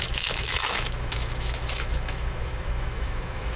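Foil trading-card pack wrapper being torn open and crinkled, loudest for about the first second, then quieter rustling and crackling as the cards are handled.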